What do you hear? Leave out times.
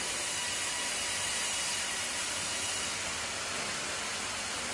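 Fimaksan FI.120 tandem band sawmill and its log carriage running: steady loud machine noise.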